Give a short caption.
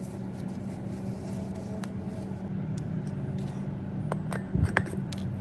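Metal parts of an electric saw being handled and fitted together.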